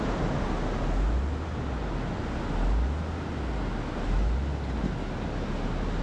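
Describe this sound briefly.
Wind buffeting the microphone in low swells over steady ocean surf, with the engines of a Hummer H3 towing a Toyota Tacoma out of deep sand running underneath.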